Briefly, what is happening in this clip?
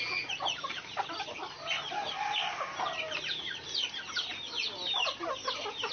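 A flock of native chickens clucking and calling as they crowd in to feed: many quick, high, overlapping calls.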